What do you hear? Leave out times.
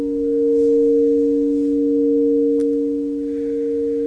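A meditation singing bowl ringing out, two steady low tones held with a slow wavering pulse, fading gradually.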